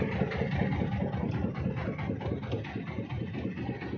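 Small fishing boat's engine running steadily with a fast, even beat.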